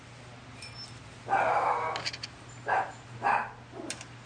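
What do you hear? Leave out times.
Metal hex (Allen) key clicking and scraping as it is picked up and turned in a bicycle stem's headset top-cap bolt, snugging the headset. It makes a few short scrapes and scattered clicks over a steady low hum.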